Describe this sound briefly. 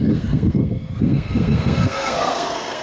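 Electric radio-controlled car on a 4S battery driven at full throttle.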